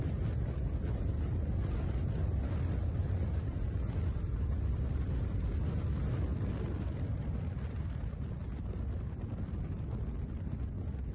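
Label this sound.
airplane engine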